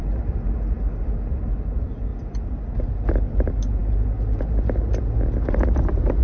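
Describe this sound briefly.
Steady low rumble of a car's road and engine noise heard inside the cabin, with indistinct voices now and then and a few sharp clicks.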